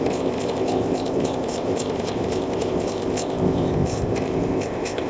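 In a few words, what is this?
fishing reel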